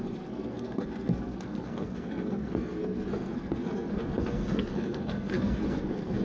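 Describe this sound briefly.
Off-road vehicle crawling down a loose gravel and stone track: the engine runs steadily at low revs while the tyres crunch over loose stones, with frequent sharp knocks and clicks as stones strike and the vehicle jolts.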